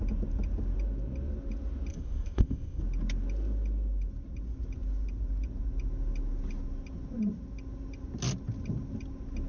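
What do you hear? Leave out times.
Inside a car cabin on the move: a steady low rumble of engine and tyre noise as the car pulls away and drives along.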